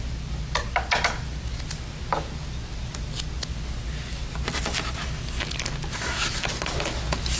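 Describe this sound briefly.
Vinyl electrical tape being pulled off the roll and wrapped around a cable connector: irregular crinkling, tearing and scraping of tape and fingers, over a steady low hum.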